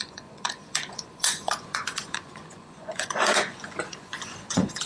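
Small plastic clicks and knocks from a Polycom VVX 101 desk phone's housing and cords as they are handled, with cables being pushed through the channels in its base. There is a sharp click about one and a half seconds in, a short rubbing sound a little after three seconds, and a knock near the end.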